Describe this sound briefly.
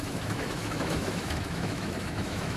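Cabin noise of a vehicle driving on a rough dirt mountain track.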